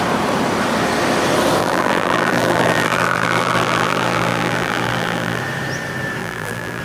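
Engine noise of a passing vehicle, building to a peak about three and a half seconds in and then fading away.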